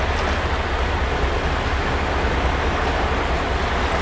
杉福村, Hsiao Liouciou Island - Waves and tides
Waves and tides, below the big rock
Zoom H2n MS +XY